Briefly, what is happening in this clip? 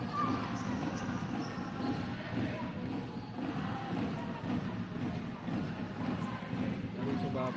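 Sound of a futsal match in an indoor hall: the ball being kicked and bouncing on the hard court, players calling out and a steady crowd din in the stands, echoing in the hall.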